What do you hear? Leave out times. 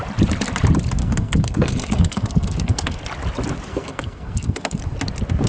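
Wind buffeting the microphone over waves slapping and splashing against a small boat's hull, with many sharp crackles throughout.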